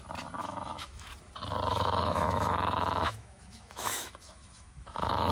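A puppy growling as it bites and hangs on a rope: one long growl about one and a half seconds in, then a shorter one near the end.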